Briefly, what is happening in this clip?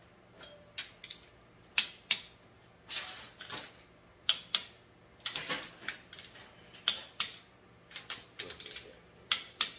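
Click-type torque wrench clicking as it reaches its set torque on cylinder head bolts of an Allis-Chalmers tractor engine, bolt after bolt. Sharp single clicks at a steady pace, often two close together.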